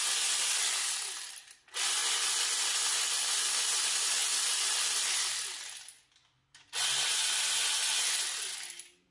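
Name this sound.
power ratchet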